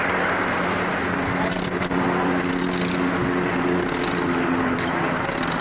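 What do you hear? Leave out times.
Jet aircraft flying past low, its engine roar and whine falling in pitch and fading as it flies away.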